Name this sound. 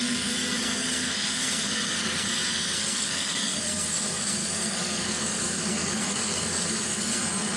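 aircraft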